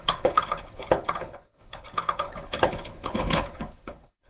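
Flathead screwdriver turning a toilet-seat mounting bolt down into its wing nut: a run of small irregular clicks and scrapes as the bolt is tightened, with short pauses between turns.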